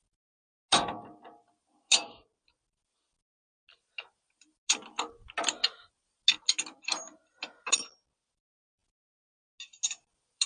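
Irregular metallic clicks and clinks of a hand tool tightening the freshly oiled axle bolt on a portable sawmill's track wheel: single clicks at first, a run of clicks in the middle, and denser, louder clicking at the very end.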